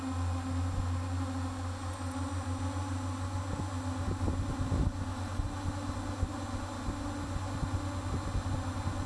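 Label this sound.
drone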